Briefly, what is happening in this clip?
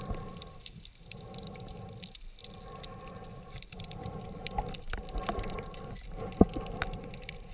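Underwater ambience heard through an action camera's waterproof housing: a steady hum of several held tones that keeps breaking off briefly, with occasional sharp knocks.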